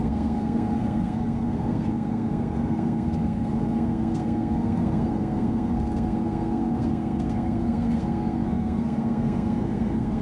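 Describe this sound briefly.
Class 158 diesel multiple unit running steadily at speed, heard aboard: a steady engine and transmission hum over rumble from the wheels and track.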